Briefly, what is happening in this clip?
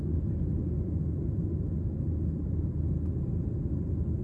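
Airliner cabin noise in flight: a steady low rumble of engines and airflow heard from inside the passenger cabin.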